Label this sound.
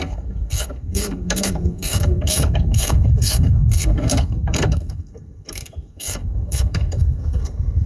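ratchet wrench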